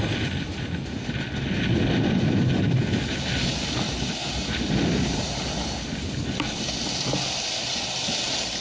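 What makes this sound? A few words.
skis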